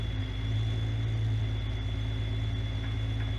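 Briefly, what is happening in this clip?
Semi truck's diesel engine idling steadily, a constant low rumble with a thin steady high tone above it.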